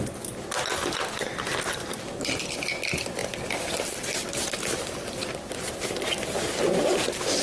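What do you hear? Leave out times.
Hands packing small toiletry items back into a fabric train case: plastic pouches and wrappers crinkling and rustling.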